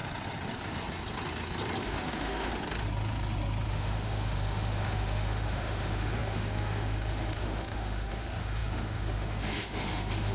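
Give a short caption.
Mahindra 575 DI tractor's four-cylinder diesel engine running steadily as it pulls a trailer, growing louder as it approaches and draws close.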